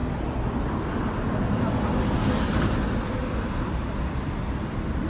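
Road traffic: cars, a pickup and a bus running and passing close by, building to a louder pass about halfway through.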